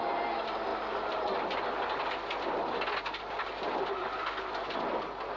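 Rally car heard from inside the stripped cabin on a gravel stage: a dense crackling rush of gravel and stones spraying against the underbody and wheel arches, over the running engine.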